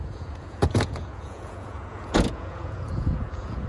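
A car boot lid being pulled down and shut on a Jaguar XE: a double knock about a second in, then a louder thud about halfway through.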